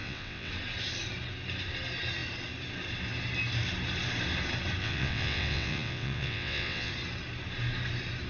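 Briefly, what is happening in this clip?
Double-stack intermodal container freight train passing at close range.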